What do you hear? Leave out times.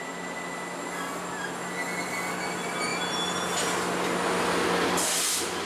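MARC commuter train's locomotive horn sounding several times.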